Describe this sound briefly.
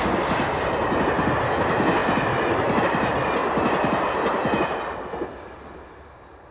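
A train passing close by, its wheels clattering on the rails. The sound holds steady.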